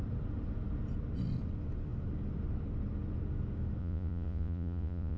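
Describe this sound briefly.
Steady in-cab drone of a Ram 3500 pickup truck cruising on the open road: engine and tyre noise under a constant low hum.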